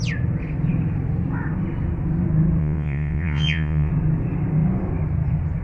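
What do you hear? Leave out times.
Birds calling: scattered short calls.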